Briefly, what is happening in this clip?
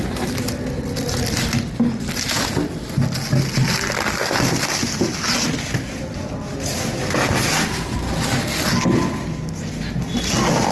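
Plastic stretch wrap being pulled and torn off a box by hand, rustling in irregular crackles.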